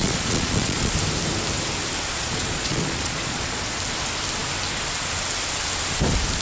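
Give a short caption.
Heavy rain falling steadily on paving and trees, a dense even hiss.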